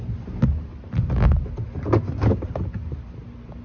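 A car's under-dash cover panel being handled and pushed up against the dashboard trim: a series of light knocks and scrapes, with the heaviest bumps about one to one and a half seconds in.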